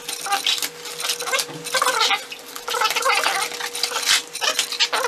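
Plastic packaging crinkling and rustling as a wrapped package is cut open with scissors and handled, with many small clicks and one sharp, loud click about four seconds in.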